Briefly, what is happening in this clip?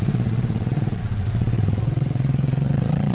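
Motorcycle engine running while riding in city traffic.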